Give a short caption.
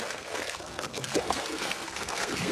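Lake water rushing, splashing and gurgling along the wooden hull of a Welsford Pathfinder sailing dinghy under way.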